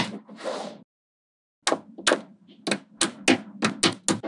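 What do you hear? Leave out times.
Small magnetic balls clicking and snapping together: quick clusters of sharp clicks and short rattles, broken by brief silent gaps.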